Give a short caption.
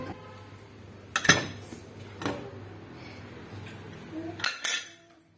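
Aluminium pressure cooker lid knocking and scraping on the pot as it is twisted open and lifted off: a few sharp metal knocks.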